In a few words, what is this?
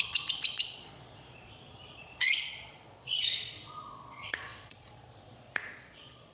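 lovebird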